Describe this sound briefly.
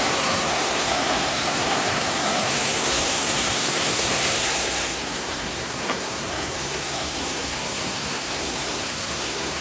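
Steady rushing water noise, like a mountain stream.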